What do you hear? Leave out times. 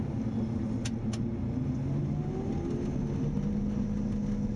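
Claas Lexion combine harvester running, heard from inside the cab.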